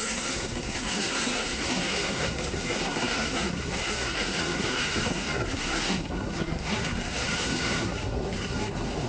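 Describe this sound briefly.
Diesel-electric freight locomotive approaching and passing close by.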